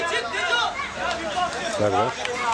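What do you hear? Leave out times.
Several men's voices calling out and chattering over one another, the hubbub of players and onlookers at a football match.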